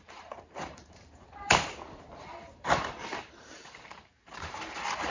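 Scissors snipping through a yellowing plant leaf's stem: two sharp snips about a second apart, the first the loudest. Soft rustling of sphagnum moss and a plastic sheet follows near the end as the plant is handled.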